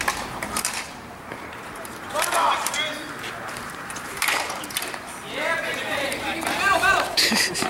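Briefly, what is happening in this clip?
Dek hockey play: sticks clacking on the ball and the plastic rink surface, with scattered sharp knocks, under spectators' chatter.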